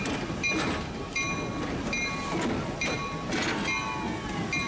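A locomotive bell ringing steadily, about one and a half strikes a second, over the low rumble and clanking wheels of slowly rolling diesel locomotives. A faint wheel squeal comes about three and a half seconds in.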